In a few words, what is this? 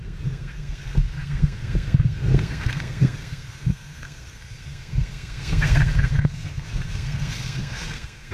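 water slide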